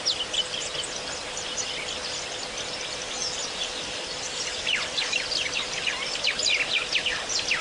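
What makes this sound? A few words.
birds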